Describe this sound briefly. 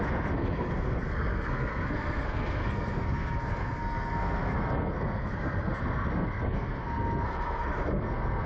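Semi truck's diesel engine idling steadily with a low rumble, and a steady high-pitched whine running through it.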